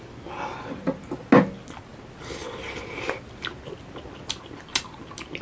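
Eating dumpling soup: soft chewing and mouth sounds, with sharp clinks of a metal spoon and ladle against the bowl and the stainless steel pot. The loudest clink comes about one and a half seconds in, and several lighter taps of the ladle on the pot follow in the last two seconds.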